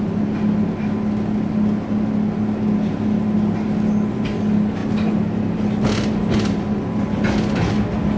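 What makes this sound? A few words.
tram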